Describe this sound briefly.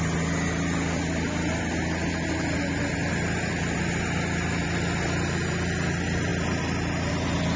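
Tractor diesel engines, one of them a Swaraj 855 FE's, running hard under full load as the two tractors pull against each other. The engine note holds steady.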